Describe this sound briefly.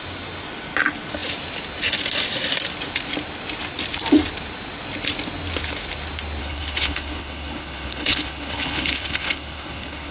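Small plastic kit parts and plastic bags being handled, a scatter of light clicks, taps and crinkles.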